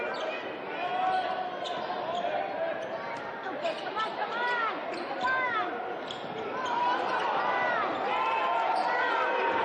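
Live college basketball play on a hardwood court: a ball dribbling and sneakers giving short squeaks on the floor, several squeaks in the middle and again near the end, over players' and spectators' voices in a large gym.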